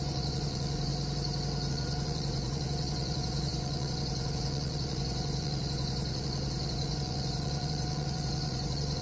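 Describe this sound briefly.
Rolls-Royce B81 straight-eight petrol engine of an FV432 Mk1 armoured personnel carrier running at a steady, even speed while warming up after a cold start. It is heard from inside the hull, with a steady high whine over the low engine note.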